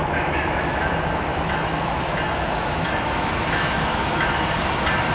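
Canadian Pacific diesel freight locomotives running steadily as they lead an intermodal train past, a continuous low engine drone.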